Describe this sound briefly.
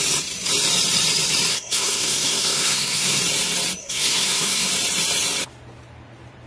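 Turning tool working a spinning wooden vase on a wood lathe.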